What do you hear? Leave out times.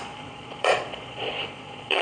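AM radio speaker buzzing with interference picked up from a running microwave oven.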